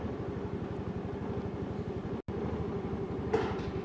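A motor vehicle's engine running steadily, a low sound with a fast, even pulse, broken by a momentary dropout just past halfway.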